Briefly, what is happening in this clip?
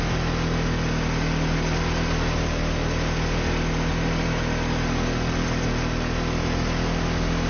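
Polaris Sportsman ATV engine running steadily under way, a constant drone whose pitch holds nearly level.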